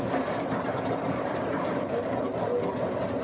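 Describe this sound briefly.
Sany SR150C hydraulic rotary drilling rig running under load as its drilling bucket turns down into wet mud: a steady, dense machine noise with scattered rattling and clatter.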